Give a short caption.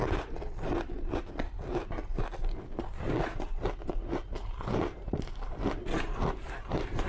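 Ice being bitten and chewed close to a clip-on microphone: frozen shaved ice and passion-fruit ice cracking between the teeth in many sharp crunches in quick succession.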